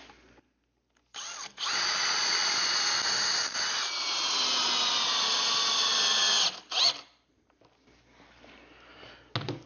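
Cordless drill/driver driving a long screw through a plywood carrier board into a log: a brief blip, then the drill runs steadily for about five seconds, its whine sinking slightly as it works, and stops with a short final burst.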